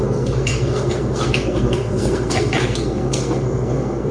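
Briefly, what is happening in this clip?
A person chewing food with wet mouth clicks and smacks, scattered irregularly over a steady low hum.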